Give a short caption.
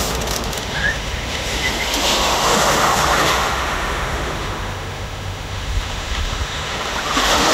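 Small waves breaking and washing up a shingle beach.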